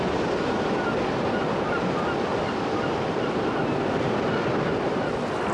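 Sea waves washing on the shore in a steady, even rush.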